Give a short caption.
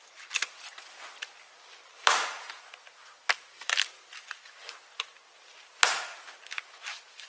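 Hatchet chopping into a log.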